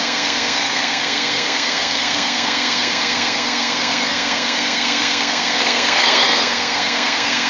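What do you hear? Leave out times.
Steady hiss of wind on the microphone beside a ski slope.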